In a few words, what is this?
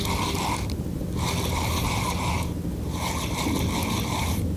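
fishing reel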